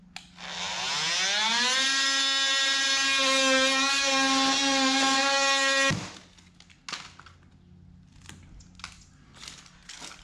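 Oscillating multi-tool spinning up with a rising whine, then running steadily for about five seconds as its blade cuts through a rotted wooden door jamb, and stopping abruptly. After it stops, a scatter of light knocks and cracks as the cut-off pieces of jamb are pulled out.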